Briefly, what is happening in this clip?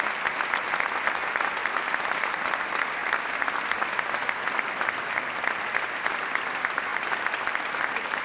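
Audience applauding.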